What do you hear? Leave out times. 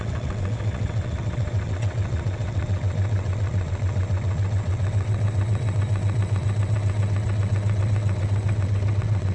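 Front-loading washing machine spinning with its door open and an unbalanced load. The drum rumbles with a fast, even beat, and the motor whine climbs slowly in pitch as the spin speeds up.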